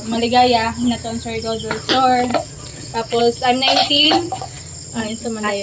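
A woman talking over a steady, high-pitched drone of crickets.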